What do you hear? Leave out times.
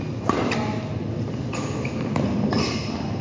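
Badminton rally.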